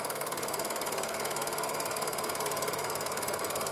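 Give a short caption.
Cine film projector running: a steady, unchanging mechanical clatter from its mechanism.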